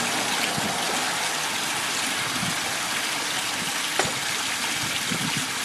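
Swimming-pool water trickling steadily, with a few faint short knocks.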